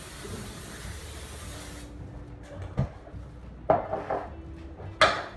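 Aerosol cooking spray hissing steadily onto a muffin pan for about two seconds, then stopping. A few knocks and clatters of kitchenware follow, the loudest near the end.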